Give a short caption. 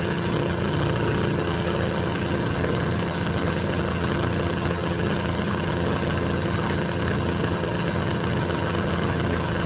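Husqvarna 129L string trimmer's small two-stroke engine being started.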